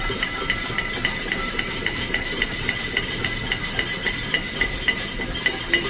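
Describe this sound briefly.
Metal pots and pans being banged in a cacerolada, a pot-banging protest.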